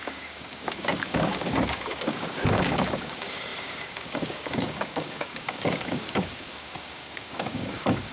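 A kayak being paddled: irregular knocks and splashes as the paddle dips and bumps against the hull, the loudest about two and a half seconds in.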